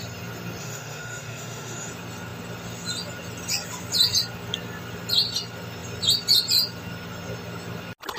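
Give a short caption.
A bird chirping in short, scattered high calls, faint over a low steady background hum.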